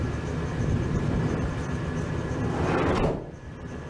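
A van's sliding side door rolled shut and slammed once, about three seconds in, over a steady background rumble.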